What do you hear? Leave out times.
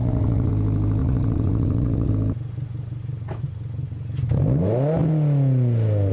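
2022 Subaru WRX's turbocharged 2.4-litre flat-four running through an ETS axle-back muffler delete with resonators. It idles steadily just after start-up.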